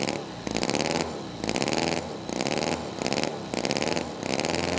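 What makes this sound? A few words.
model engine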